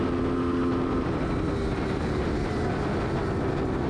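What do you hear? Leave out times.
Pit bike's small single-cylinder engine running under way, its pitch rising and falling with the throttle.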